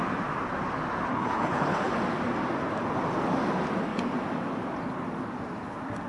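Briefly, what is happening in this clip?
Outdoor ambience of distant road traffic: a steady whoosh that slowly swells and fades as vehicles pass.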